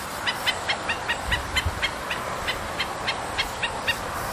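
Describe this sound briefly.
Black-necked stilt scolding an intruder.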